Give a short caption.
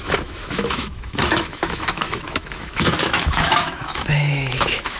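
Empty aluminium drink cans and glass and plastic bottles clinking and rattling as gloved hands rummage through a full wheelie bin, with paper bags rustling.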